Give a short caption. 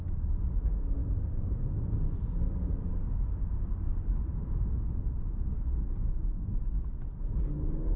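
Cabin sound of a 2022 Alfa Romeo Giulia Veloce's 2.0-litre turbocharged four-cylinder engine driving along with steady road noise.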